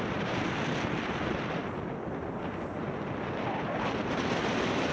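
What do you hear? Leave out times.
Steady rushing of wind over the microphone mixed with skis sliding through powder snow as a kite pulls the skier along.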